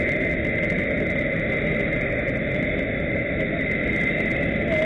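Large military transport aircraft's engines running steadily on the ground: a loud, even rumble with a steady high whine over it.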